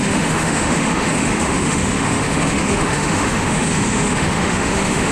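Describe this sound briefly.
Passenger train running steadily at speed, heard from an open window: a constant rumble of wheels on rails mixed with wind rushing past the microphone.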